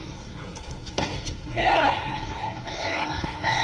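Players shouting and calling on the field, loud rising-and-falling cries around two seconds in and again near the end, with one sharp crack a little over a second in.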